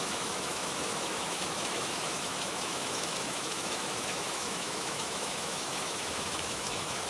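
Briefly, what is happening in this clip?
Steady, even rain-like hiss that does not change at all over the whole stretch.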